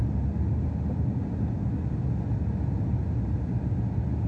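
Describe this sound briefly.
Truck engine running at a steady cruise with tyre and road noise, heard from inside the cab as a steady low drone.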